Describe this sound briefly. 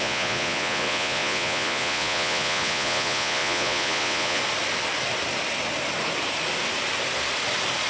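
Two tinplate toy trains, a clockwork Hornby 0-4-0 and a Marx 2-4-2, running round O27 tubular steel track with their tin coaches: a steady, dense metallic rattle of wheels on the rails and running gear.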